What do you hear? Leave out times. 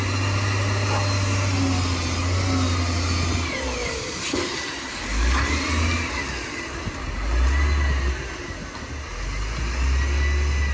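Heavy diesel earthmoving machinery working: a big engine rumbling and revving up and down under load, with a few clanks and knocks and some high, wavering squeaks.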